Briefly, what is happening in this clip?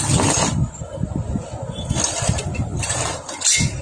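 Scattered metal clinks and knocks as the parts of a stripped Honda Activa engine are handled, with a low uneven rumble of handling underneath.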